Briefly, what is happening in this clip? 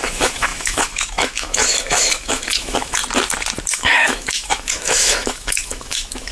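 A person slurping up spicy instant fire noodles and chewing them wetly.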